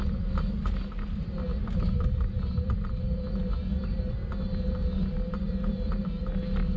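Heritage electric tram running along street track: a steady low rumble from the wheels on the rails with a steady whine, broken by frequent irregular clicks and knocks.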